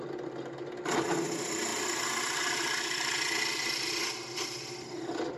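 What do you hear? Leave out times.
Drill press motor starts and runs with a steady hum.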